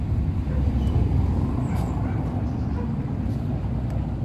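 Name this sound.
traffic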